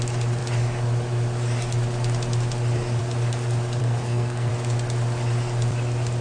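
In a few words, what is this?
makeup sponge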